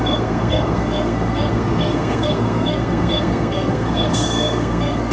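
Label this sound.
patient monitor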